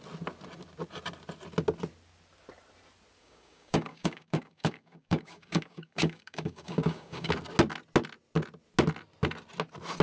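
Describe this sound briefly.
Objects being handled and set down on a hard tabletop: quick runs of sharp knocks, taps and scrapes with rustling between them.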